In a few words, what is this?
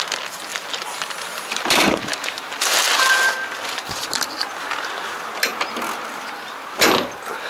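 tractor door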